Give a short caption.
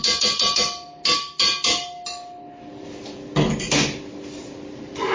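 KitchenAid tilt-head stand mixer running steadily as it beats milk into a butter and egg-yolk cake batter.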